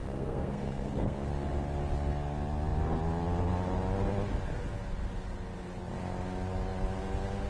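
Small gas engine of a stand-up scooter running under way, its pitch climbing for a few seconds as it speeds up, dropping about four and a half seconds in as the throttle eases, then rising gently again.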